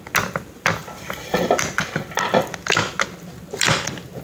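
Glossy slime being poked and squeezed by hand in a plastic container, giving an irregular string of sharp clicks and little pops.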